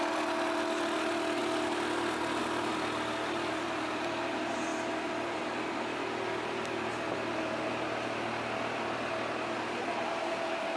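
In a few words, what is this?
motorcycle engine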